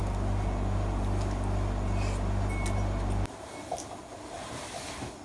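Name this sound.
hum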